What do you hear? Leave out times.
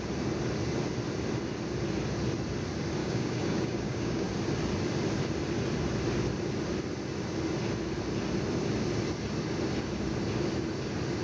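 DDGS dryer running, its paddle shaft churning distillers' grain in the trough: a steady, loud machine hum and rush that does not change.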